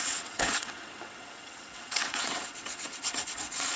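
A bone folder rubbed over kraft cardstock in short scraping strokes, pressing down a freshly glued hinge strip. A single sharp tap about half a second in.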